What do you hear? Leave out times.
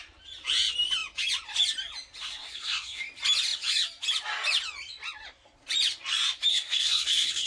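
A flock of Indian ringneck parakeets calling almost without pause, many high-pitched calls overlapping, with a couple of brief lulls in the later part.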